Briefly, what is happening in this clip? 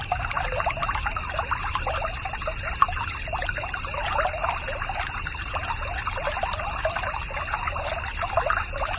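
A small stream trickling and babbling steadily.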